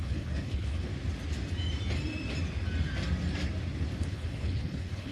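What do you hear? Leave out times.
Capital Connection passenger train's carriages rolling past close by and moving away.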